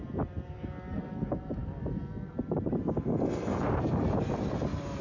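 Racing karts' two-stroke engines running at high revs. A kart comes past close about three seconds in, and its engine note swells to the loudest point before easing off.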